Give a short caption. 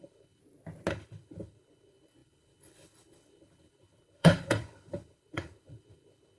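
Silicone spatula folding semolina into a thick egg-and-sugar batter in a mixing bowl: soft, irregular scraping strokes against the bowl.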